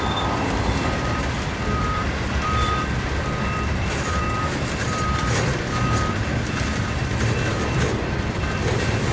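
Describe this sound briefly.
Freight train cars rolling past close by: a steady rumble and rattle of steel wheels on the rails with scattered clanks.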